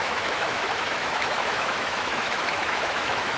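Running water splashing steadily, an even rush with fine droplet patter.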